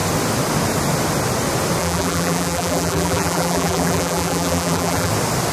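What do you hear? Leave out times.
A steady, even rushing hiss with no distinct events.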